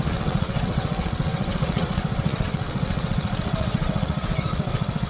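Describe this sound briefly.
Small narrow-gauge diesel locomotive engine idling, a steady low chugging.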